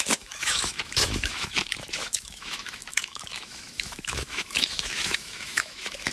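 Close-up chewing of a crunchy mouthful, mukbang-style: a string of irregular crunches and mouth sounds, heaviest about a second in.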